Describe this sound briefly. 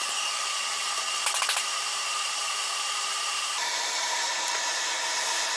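Laguna wood lathe running steadily with a high motor whine.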